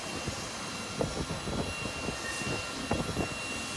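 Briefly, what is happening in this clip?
Steady hum of machinery in a machine shop, with a high whine that sags in pitch and comes back up several times, and scattered light clicks and knocks.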